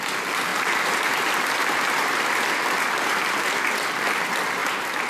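Seated audience applauding: a dense, steady clatter of many hands clapping that eases off near the end.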